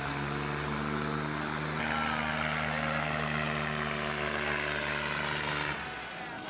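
John Deere tractor's diesel engine running hard under heavy load in a tractor tug-of-war pull, a steady, loud drone with a clear pitch. The drone drops away about six seconds in.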